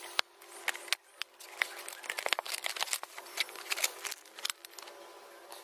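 Cardboard product box being opened by hand and its plastic inner tray handled: irregular crinkling, scraping and light clicks of card and plastic.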